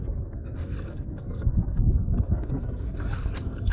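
Wind rumbling on the microphone and water lapping against a kayak's hull, with a few short knocks scattered through, most of them in the second half.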